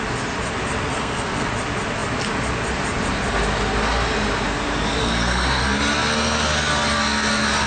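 A motor vehicle passes, its engine note rising in pitch and growing louder from about halfway through. Before it comes in, there is faint, quick, rhythmic scratching of a coloured pencil shading on paper.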